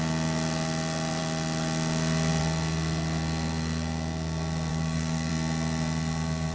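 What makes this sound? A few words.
turboprop aircraft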